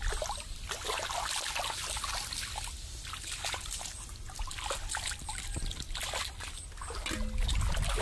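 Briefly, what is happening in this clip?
Shallow muddy water splashing and sloshing in an irregular run of small splashes and drips, as hands grope through it for fish and lift them into a metal pot.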